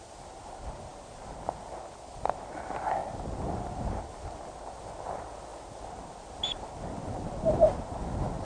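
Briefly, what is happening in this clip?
Footsteps swishing and crunching through tall dry grass, uneven and continuous, with scattered sharper knocks.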